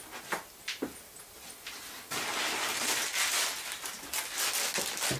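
Rummaging sounds as someone searches for items: a few light clicks, then rustling and shuffling, with a sharp knock near the end.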